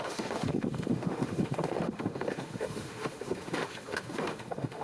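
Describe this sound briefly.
Seawater splashing and running off a wire-mesh fish pot as it is hauled up over the side of a small boat, with scattered knocks and clatters and wind buffeting the microphone.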